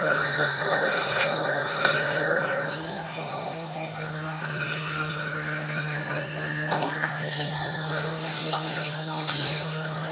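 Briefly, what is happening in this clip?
Diesel engines of a JCB backhoe loader and a John Deere tractor running at a steady speed.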